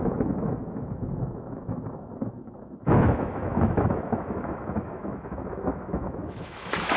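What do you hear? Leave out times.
Wind gusting across the microphone.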